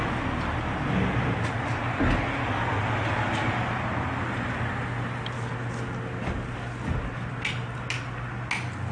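Steady road traffic noise from the street below. One sharp knock comes about two and a half seconds in, and a few short clicks come near the end.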